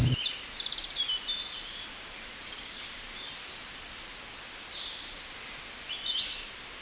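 Small birds chirping in short high notes, scattered and faint over quiet outdoor background noise, with a few louder calls in the second half.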